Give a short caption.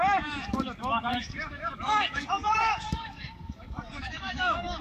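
Players and spectators at a football match shouting and calling out in raised, high-pitched voices, with a few sharp thuds of feet on the ball over the pitch noise.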